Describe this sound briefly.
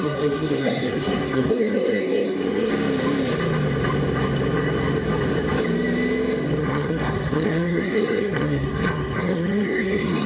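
Super truck racing engine running hard.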